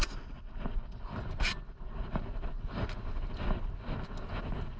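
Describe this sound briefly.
Handline being hauled in hand over hand over a boat's side: repeated knocks and rubbing of hands and line against the gunwale, with wind buffeting the microphone throughout.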